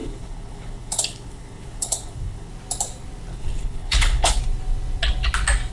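Scattered clicks and key taps from a computer keyboard and mouse, about nine in all, coming closer together in the last two seconds.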